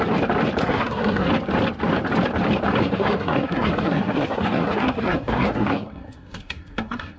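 Water pouring and splashing through a large perforated aluminium colander into a basin below, a dense splashing that stops abruptly about five and a half seconds in.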